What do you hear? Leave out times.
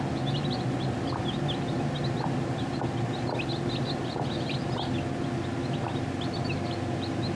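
Newly hatched domestic chicken chicks peeping faintly and without pause, many short, quick, downward-sliding high peeps.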